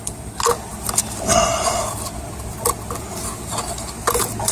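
Small metallic clicks and scrapes of a steel pick tool prying a wire dust-boot retention clip out of a brake caliper piston bore. The sharpest click comes about half a second in, with a few lighter ticks after it.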